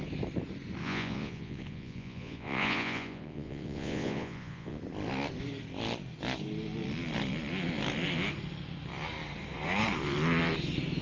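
Dirt bike engine revving up and down as it rides the track, its pitch climbing and dropping again and again.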